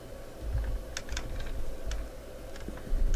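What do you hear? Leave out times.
Small plastic parts of a scale-model Corvette C8 clicking and tapping as the taillights are pressed into place by hand. About eight sharp, scattered clicks sound over a low rumble of hands and the model rubbing on the work mat, with a faint steady hum underneath.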